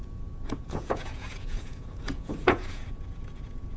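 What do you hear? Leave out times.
Pages of an old paper booklet being turned by hand.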